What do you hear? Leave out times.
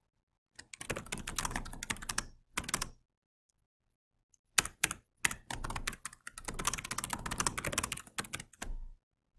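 Typing on a computer keyboard in quick runs of keystrokes.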